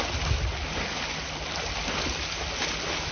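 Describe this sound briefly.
Wind gusting on a handheld phone's microphone over the steady wash of the sea, with a faint low hum through much of it.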